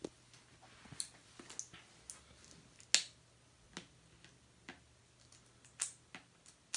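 Light, scattered clicks and taps from handling a Blu-ray box set's cardboard packaging, the sharpest about three seconds in.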